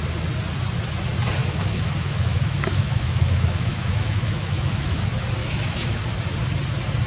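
Steady insect chorus, a thin high whine that holds unchanged throughout, over a steady low rumble.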